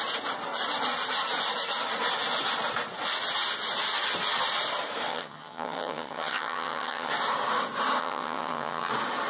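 Hand sanding block rubbing back and forth along the edge of a laminated board cabinet panel, a scratchy scrubbing in repeated strokes with brief pauses about five and a half and seven and a half seconds in.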